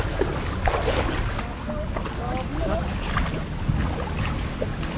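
Muddy shallow water sloshing and splashing as a person wades and gropes with his hands in it, under a steady wind rumble on the microphone. Faint voices in the background.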